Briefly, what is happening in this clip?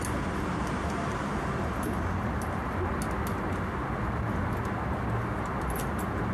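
Steel truck snow chain clinking and jangling as it is worked and pulled tight around a drive-wheel tyre.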